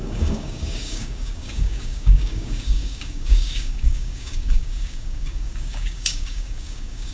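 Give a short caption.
Dull low thumps through a floor or ceiling.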